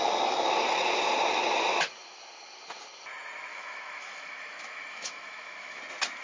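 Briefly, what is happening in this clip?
Petromax HK500 kerosene pressure lantern's flame hissing loudly, with two sharp clicks.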